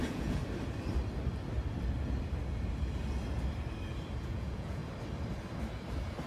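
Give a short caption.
Freight cars of a passing train, autoracks and a boxcar, rolling by.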